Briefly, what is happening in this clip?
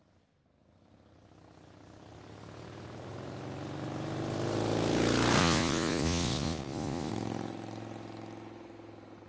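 A road vehicle driving past.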